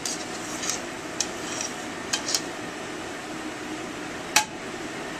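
Metal kitchen utensils clinking against cookware: a handful of short, sharp clinks spread out, the loudest about four and a half seconds in, over a steady background hum.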